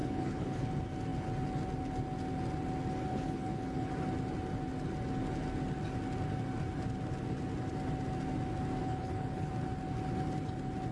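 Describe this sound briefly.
Boeing 787-9's Rolls-Royce Trent 1000 turbofans at climb power, heard inside the cabin.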